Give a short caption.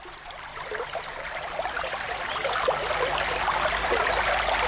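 Waterfall water splashing and rushing down a rocky mountain stream, fading in from silence and growing steadily louder.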